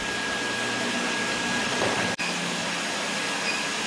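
Induction brazing machine running: a steady rushing noise with a constant high whine through it, broken by a split-second dropout a little over two seconds in.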